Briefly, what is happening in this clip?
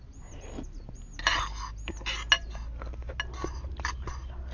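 Spoon and fork clinking and scraping in a bowl of noodle soup while eating.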